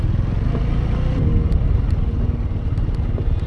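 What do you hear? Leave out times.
Motorcycle engine running at low speed on a dirt road, its pitch rising and falling with the throttle.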